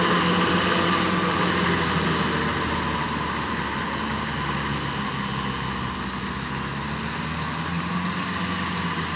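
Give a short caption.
Kubota M6040SU tractor's four-cylinder diesel engine running under load while driving a Maschio rotary tiller through wet paddy soil. Its pitch rises and falls as the load changes.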